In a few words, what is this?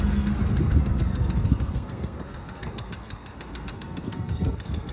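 diesel locomotive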